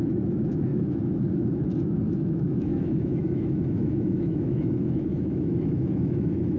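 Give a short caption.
Steady, loud cabin noise inside a Boeing 737 on descent: an even, low rush of turbofan engine and airflow noise.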